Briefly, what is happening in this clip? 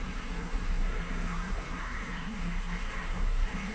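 Angle grinder running outside, heard muffled through a closed window: a steady motor whine over a low hum, its pitch wavering slightly.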